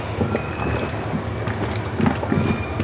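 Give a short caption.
Gloved hands squishing and turning marinated chicken pieces with potato and onion in a plastic bowl: irregular wet squelches and soft clacks, over a steady low hum.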